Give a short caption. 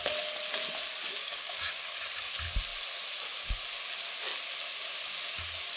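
Chopped onions sizzling steadily in hot oil in a cast-iron Dutch oven, frying until translucent. A wooden spatula stirs them, scraping and knocking now and then against the iron pot.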